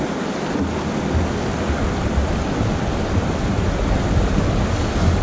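Shallow river rapids rushing over rocks: a steady, loud rush of whitewater close to the microphone.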